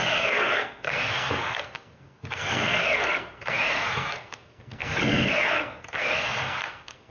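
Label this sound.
drill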